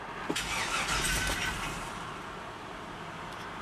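Chevrolet Silverado 2500 HD V8 cranked over with a click, catching and running for a couple of seconds, then fading as it dies. The new PCM has not yet learned the key, so the anti-theft system shuts the engine down right after it starts.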